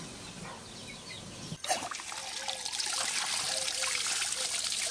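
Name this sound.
running water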